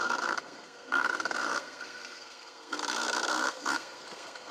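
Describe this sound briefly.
Sport ATV engine revving up and down as the quad is ridden over rough dirt. The throttle is opened and closed again and again, so the engine note keeps climbing and falling and cutting back.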